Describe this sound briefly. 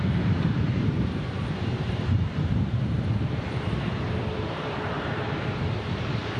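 Boeing 737 airliner's jet engines rumbling as it rolls along the runway.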